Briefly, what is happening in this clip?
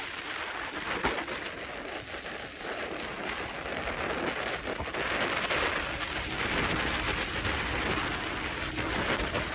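Mountain bike going down a dirt trail: wind rushing over the camera microphone, mixed with tyres crunching on dirt and the bike rattling over bumps.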